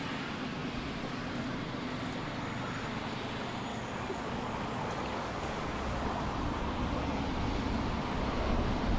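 Steady outdoor background noise, with a low rumble that swells up over the last few seconds.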